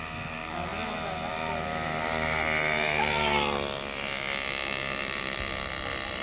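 Motorcycle engines running at speed, getting louder about halfway through and then easing off.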